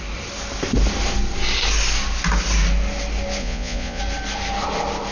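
Soft rubbing and rustling noise close to the microphone, with a low bump about half a second in and a small click a little later.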